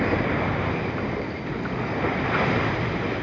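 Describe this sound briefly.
Wind buffeting the microphone over choppy river water splashing around a kayak's bow.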